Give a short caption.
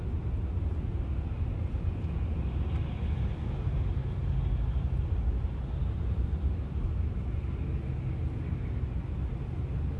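Cabin noise of a Tesla electric car rolling slowly in stop-and-go traffic on autopilot: a steady low rumble of road and tyre noise and the surrounding traffic, with no engine sound.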